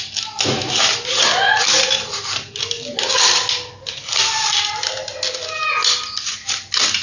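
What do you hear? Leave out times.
Utility knife cutting through cardboard around paper templates: repeated short scraping strokes of the blade, with cardboard and paper rustling as the sheet is handled.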